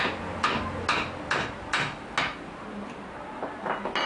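Hammer blows on a steel punch held against a finned metal housing: six sharp strikes about two a second, then a pause and a few lighter knocks ending in one hard strike that rings briefly.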